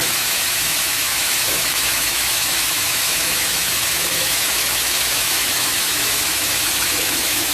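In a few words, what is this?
frying meat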